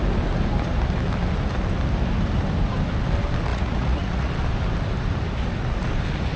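Steady outdoor city ambience in typhoon rain: an even hiss of rain on wet paving over a constant low rumble of traffic.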